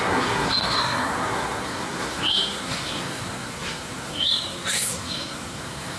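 A bird chirping faintly, one short rising chirp about every two seconds, three times. There is a light click near the end.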